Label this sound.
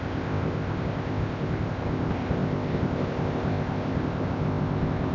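wind and surf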